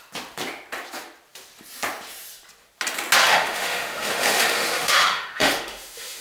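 Skateboard on a concrete floor: a few knocks early on, then a loud stretch of wheels rolling over the concrete. The wooden deck hits the floor sharply several times as it clatters and comes loose.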